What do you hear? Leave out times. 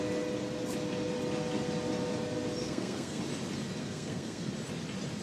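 BNSF diesel locomotive horn sounding a chord.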